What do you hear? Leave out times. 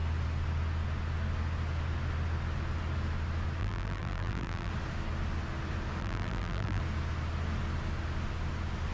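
City bus engine and drivetrain drone, heard from inside the passenger cabin, with tyre noise on a wet highway.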